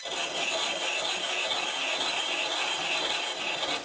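Steel scraper, made from a file, cutting a thread into a spinning wooden workpiece on a bench lathe: a harsh, steady scraping with a fast, even flutter that starts abruptly and stops abruptly near the end. The tool is tearing the wood fibres, making a rough cut.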